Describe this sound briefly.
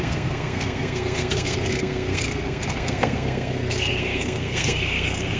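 4×4 off-road jeep engine running steadily, with frequent knocks and rattles from the vehicle jolting over a rough track.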